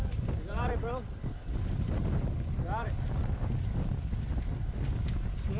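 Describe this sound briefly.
Wind rushing over the microphone of a camera on a fixed-gear track bike ridden at speed, a loud, steady low rumble that does not let up.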